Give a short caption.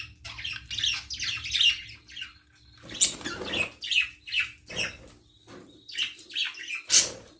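Budgerigars chattering: a dense, continuous stream of short, quick chirps and squawks, with a couple of brief knocks.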